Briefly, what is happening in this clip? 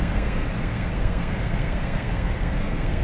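Steady low rumble of road and engine noise inside a moving car, with wind buffeting the microphone.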